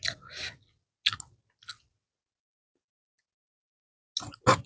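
Close-miked chewing and mouth sounds of someone eating by hand: a few short crunches and smacks in the first two seconds, a silent pause, then a quick cluster of three more near the end.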